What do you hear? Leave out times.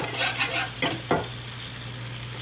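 Flour frying in hot grease in a cast-iron skillet, a steady sizzle that slowly grows louder.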